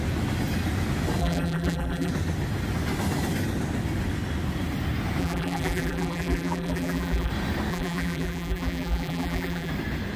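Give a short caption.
Freight cars of a passing train rolling by close: a loud, steady rumble and clatter of steel wheels on the rails.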